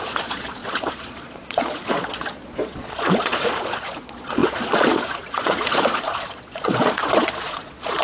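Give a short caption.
A hooked trout thrashing and splashing at the water's surface in a run of irregular splashes.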